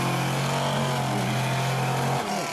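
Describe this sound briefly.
Off-road trials vehicle's engine revving hard and held at high revs while it powers through deep mud with its wheels throwing spray.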